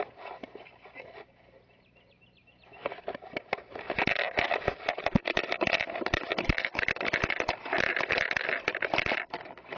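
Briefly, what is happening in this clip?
Rustling, scraping and knocking from a GoPro camera carried on a moving dog, its housing jostled by the dog's movement. The noise is irregular and crackly.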